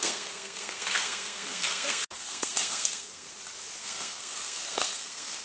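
Honeybees buzzing around their open comb hanging in bamboo, a faint steady hum with the odd bee swooping past, over a hissing rustle of bamboo leaves. The sound breaks off abruptly for an instant about two seconds in.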